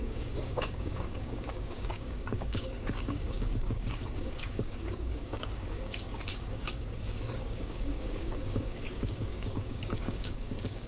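Close-up eating sounds: fingers squishing and mixing rice and dal on a steel plate, with chewing, as many small irregular wet clicks.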